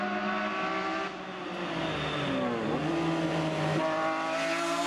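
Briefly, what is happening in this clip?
Hill-climb race car engines revving hard through tight corners, the pitch climbing and dropping with each gear change and throttle lift, with tyre squeal as the cars slide. The sound jumps abruptly between cars several times.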